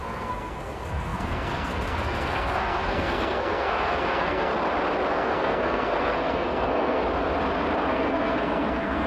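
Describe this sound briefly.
Jet engines of a Boeing 787-8 Dreamliner running as the airliner moves along the runway: a steady jet roar with a held whine.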